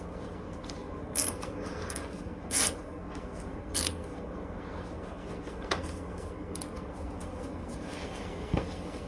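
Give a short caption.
Scattered clicks, taps and brief scrapes of hand tools and parts being handled during a scooter hub-motor repair, about eight in all, over a steady low hum.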